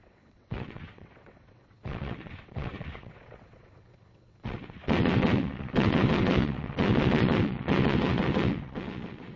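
A few separate gunshots, then a Browning Automatic Rifle firing four bursts of rapid automatic fire back to back, each just under a second long.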